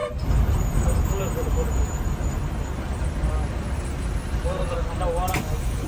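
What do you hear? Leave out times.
Steady engine and road rumble heard from the front cabin of a moving SETC bus.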